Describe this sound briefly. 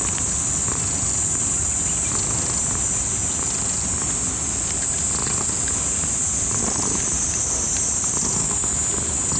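Steady, high-pitched outdoor insect chorus, a continuous shrill trill.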